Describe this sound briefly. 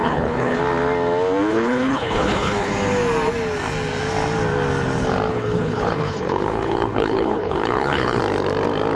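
1981 Suzuki RM250 two-stroke single-cylinder motocross engine under way on a dirt track, its pitch climbing and dropping back again and again as the rider works the throttle and gears.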